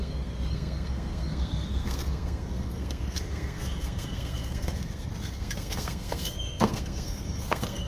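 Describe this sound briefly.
Hands opening a cardboard box and lifting off a foam packing lid.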